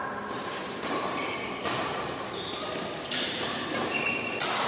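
Badminton rally: a racket strikes a shuttlecock several times, sharp hits roughly a second apart, the loudest near the end, with short squeaks of shoes on the court floor.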